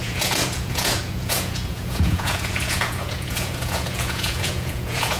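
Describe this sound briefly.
Small toy accessories and their packaging handled in the hands.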